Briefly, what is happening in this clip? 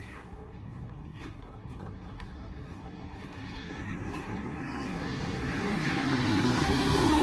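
Heavy diesel truck engines idling steadily.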